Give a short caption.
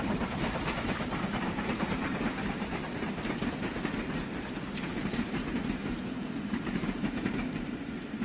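HO-scale model freight cars rolling close by on Bachmann E-Z Track (plastic roadbed): a loud rumble with fast clicking of the wheels over the rail joints.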